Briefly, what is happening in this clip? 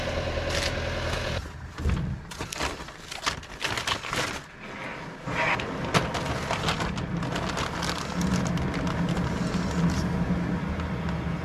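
Plastic bags crinkling and rustling as they are handled.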